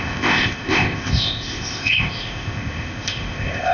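Young budgerigars chirping faintly in a cage, with soft rustling; one short chirp stands out about two seconds in.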